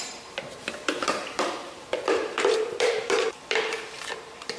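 About a dozen irregular taps and knocks on a plastic blender jar as thick, set pavê cream is worked out of its upturned opening into a plastic tub. Several of the knocks ring briefly.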